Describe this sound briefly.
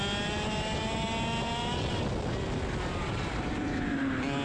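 IAME X30 125cc single-cylinder two-stroke kart engine at racing speed.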